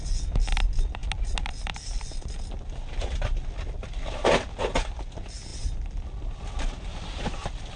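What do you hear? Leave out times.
Handling noise of an ice-fishing rod and reel worked by hand at the hole while playing a big lake trout: scattered clicks, scrapes and rustles.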